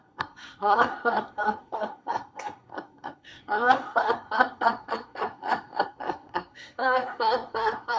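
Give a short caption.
A woman laughing heartily as a deliberate laughter-yoga exercise.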